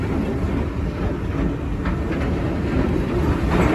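Train running along the track: a steady low rumble with a few faint clicks, growing a little louder near the end.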